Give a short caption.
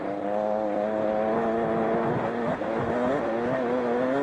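Honda CR125's two-stroke single-cylinder engine, heard from the rider's own helmet, revving up and down as the bike is ridden.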